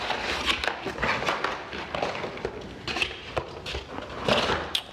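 Cardboard box and packing paper being handled and rummaged through: irregular scraping, crinkling and small knocks of cardboard.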